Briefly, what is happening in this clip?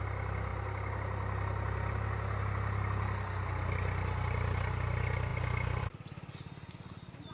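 Tractor's diesel engine running steadily under load while tilling a flooded paddy field, growing gradually louder.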